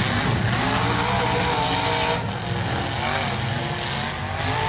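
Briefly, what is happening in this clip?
Demolition derby cars' engines revving up and down over a steady low rumble, with occasional sudden bangs as the cars ram each other.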